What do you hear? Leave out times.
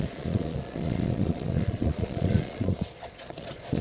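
Plastic pulka sled sliding down a snowy slope, its hull scraping over the snow with an irregular run of low bumps and thuds.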